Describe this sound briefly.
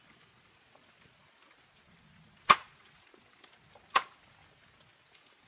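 A blade chopping into wood, struck about twenty times at an uneven pace, sometimes in quick runs of two or three.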